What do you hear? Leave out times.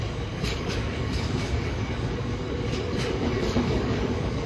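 Freight train passing, its wheels rumbling over the rails with a steady run of clicks.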